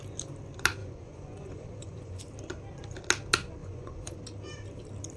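Close-miked crunching of a hard white chunk being bitten: a few sharp, crisp snaps, one about a second in and two close together past three seconds, followed by a short crackle.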